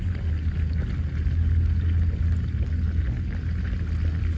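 Steady forest ambience in light rain: a constant low rumble with an even soft hiss of rain over it and a few faint ticks of drops.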